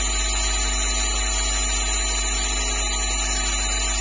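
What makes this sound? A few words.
mains hum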